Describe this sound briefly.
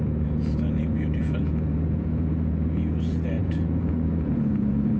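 Car heard from inside the cabin while driving.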